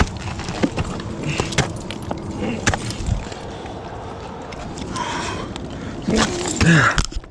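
Ice axe picks and crampon points striking water ice in sharp, irregular blows, with a louder flurry near the end. Climbing hardware clinks and jangles on the harness between the strikes.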